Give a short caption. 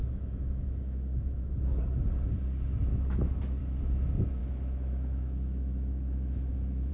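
Kubota KX121-3 mini excavator's diesel engine running steadily while it holds a timber rafter up on its jib boom.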